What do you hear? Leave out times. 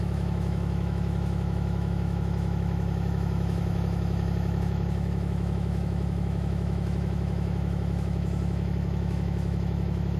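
HAIHONG CTX8010 mini excavator's engine running steadily at an even speed, a constant low hum with no change in pitch.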